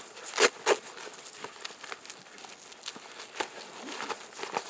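Fabric of a nylon plate-carrier vest rustling and scraping as gloved hands pull a soft armour panel out of its back pouch. Three short, sharp rasps come in the first second, followed by softer scattered rustling.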